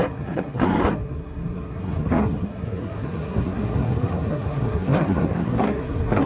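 Heavy wind buffeting on a phone microphone riding on a TVS Jupiter scooter at around 85–90 km/h. It is a constant low rumble broken by irregular louder gusts. The scooter's engine is buried under the wind.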